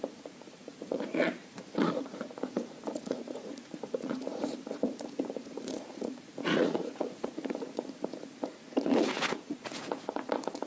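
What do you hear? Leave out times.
Fingers handling plastic Schleich toy figures close to the microphone: scattered small clicks, taps and rustles as a rider figure is worked into the saddle of a toy horse.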